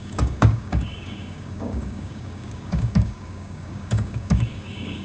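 Computer keyboard keystrokes: about eight separate key presses, spaced unevenly, as a line of code is typed.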